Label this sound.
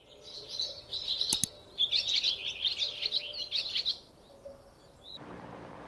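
bird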